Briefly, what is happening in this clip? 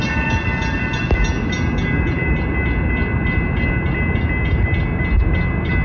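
Long Island Rail Road M7 electric multiple-unit train passing at speed, its wheels and running gear rumbling.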